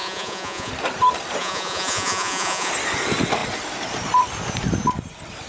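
1/10-scale RC stadium trucks running on a dirt track, with a high whine that wavers up and down through the middle. Three short, loud beeps cut through, the first just over a second in and two more near the end.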